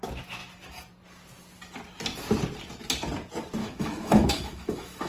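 Rummaging in a cardboard box: cardboard rustling and laser-cut wooden clip frames knocking against each other as they are lifted out, with several sharp clacks, the loudest about four seconds in.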